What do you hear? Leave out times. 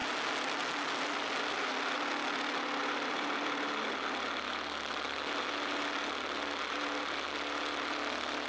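Boeing-Stearman Model 75 biplane's radial engine and propeller running steadily at high power during the take-off run, with heavy wind rush over the wing-mounted microphone.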